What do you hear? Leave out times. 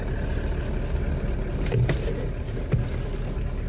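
Toyota Land Cruiser 70-series pickup's engine idling, a steady low hum heard from inside the cab.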